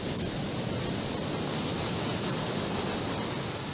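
Surf breaking and washing over the rocks at a lava ocean entry: a steady rush of waves that swells in the middle and eases a little near the end.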